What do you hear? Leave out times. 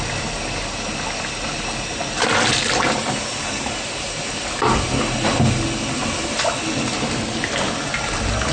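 Hot melted beeswax and water in a metal pot, dripping and sloshing as a ladle lifts set lumps of wax out and lowers them back.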